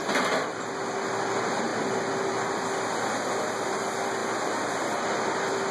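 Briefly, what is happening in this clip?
Sawmill head rig and its machinery running: a steady, loud mechanical din with a faint steady hum.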